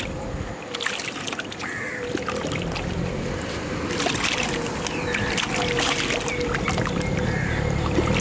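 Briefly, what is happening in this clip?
A freshly caught tilapia thrashing and splashing in a plastic bucket of water, with irregular sloshing and splashes.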